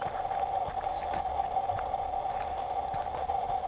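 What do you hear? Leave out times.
Steady mid-pitched hum with faint, irregular footsteps on a dirt trail.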